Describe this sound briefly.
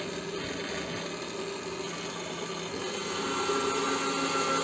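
Electric drill in a drill stand running with a step drill bit cutting into 18 mm MDF, opening the hole out to the bit's 12 mm step.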